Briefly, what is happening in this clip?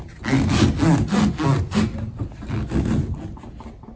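A foam hand grip, wet inside with sprayed soapy water, being pushed and twisted down onto a zero-turn mower's steel control lever. It gives a run of short rubbing strokes that grow fainter.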